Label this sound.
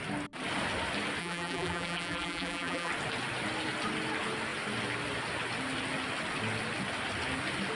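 rain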